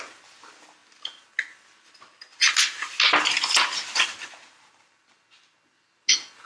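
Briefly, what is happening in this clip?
Objects being handled.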